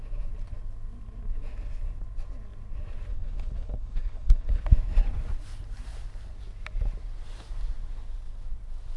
Inside the clothesshop in Baltimarket
clothesshop in Baltimarket near Baltijaam. (jaak sova)
18 April 2011, ~15:00